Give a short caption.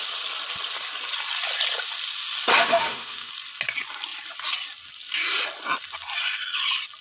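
Fried masala sizzling in a hot metal karahi after water has been added, with a steel spatula stirring and scraping the pan.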